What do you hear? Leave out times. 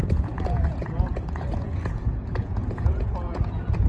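Outdoor tennis-court ambience: voices in the distance, many scattered sharp clicks and knocks, and a steady low rumble.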